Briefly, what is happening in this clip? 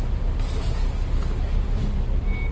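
Double-decker bus idling at a stop, a steady low rumble heard from inside the upper deck.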